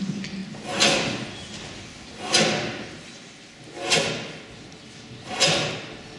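A steady beat of sharp swishing hits, one about every second and a half, each with a short fading tail, with a heavier low thump near the end.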